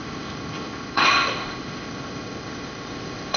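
A metal fork clinks against a ceramic plate twice, about a second in and again near the end; each strike rings briefly, the first louder.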